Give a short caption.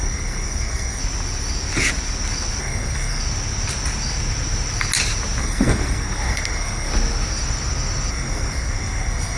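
Insects chirring in a steady, high, even drone, over a low rumble. A few light clicks and taps are scattered through it.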